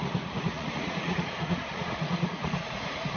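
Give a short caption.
JR Freight EF200 electric locomotive hauling a long train of container flat wagons passing through at speed.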